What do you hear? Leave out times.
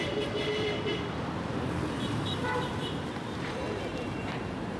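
Busy city street traffic with many short vehicle horn toots, one after another.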